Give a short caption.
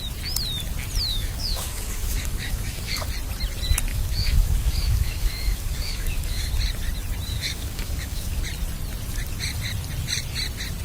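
Several wild birds calling.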